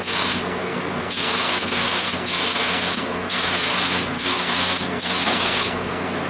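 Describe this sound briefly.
Gravity-feed air spray gun hissing in many short bursts as the trigger is pulled and released on each pass.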